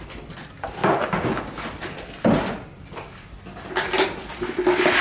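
Handling of a plastic jug and galvanized metal feed cans: a few sharp knocks, the loudest about two and a half seconds in, then a longer rustling scrape with a faint metallic ring near the end.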